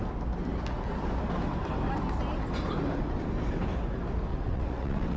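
Steady low rumble of a busy airport terminal concourse, with people's voices in the background.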